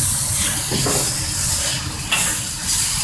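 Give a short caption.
Chicken breast pieces sizzling in hot oil in a wok, a steady hiss.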